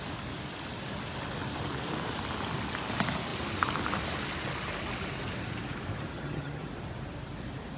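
Water running and splashing over the low weirs of a shallow stepped fountain pool: a steady rushing hiss that grows a little louder in the middle. A sharp click and a short rattle come about halfway through.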